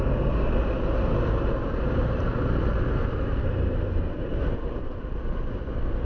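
Riding noise from a Honda SP125 motorcycle on the move: a steady rush of wind over the microphone, with engine and road noise underneath.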